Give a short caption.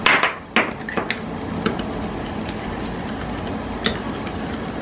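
Utensil stirring beaten eggs in a glass measuring cup, with light scattered clinks.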